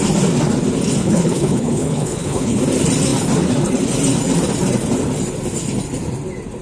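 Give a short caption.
Madrid Metro train passing close by on surface track.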